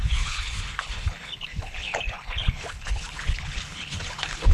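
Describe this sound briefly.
Birds calling in short, repeated chirps and honks, over low thumps and rumbles from movement on the boat deck while a fish is fought and landed.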